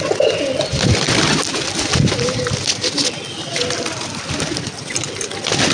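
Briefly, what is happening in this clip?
A flock of rock pigeons cooing softly.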